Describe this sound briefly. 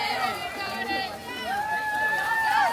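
People's voices talking and calling out, some words drawn out, throughout.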